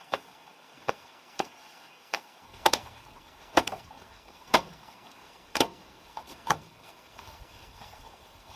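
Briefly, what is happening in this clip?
A cloth rag slapped and flicked against bare wooden deck boards and railing to dust them.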